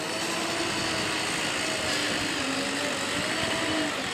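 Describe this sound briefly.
JCB 3DX backhoe loader's diesel engine running under work.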